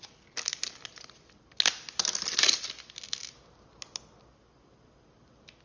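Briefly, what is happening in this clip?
A trading-card pack wrapper being torn open, in several short ripping and crinkling bursts.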